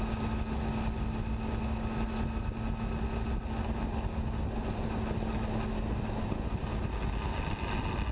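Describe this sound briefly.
Onboard sound of a Formula Junior single-seater's engine at racing speed, with wind noise in the open cockpit.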